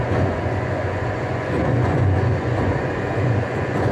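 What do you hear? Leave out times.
CNC rack cutting machine running, its cutter cutting teeth into a metal rack bar.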